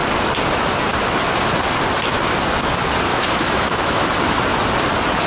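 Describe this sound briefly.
Steady rain falling: a constant even hiss with scattered sharp drop ticks.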